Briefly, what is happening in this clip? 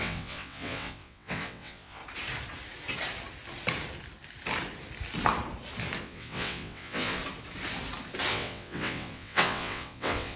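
Footsteps scuffing and knocking irregularly over a debris-strewn hard floor in a small, echoing room.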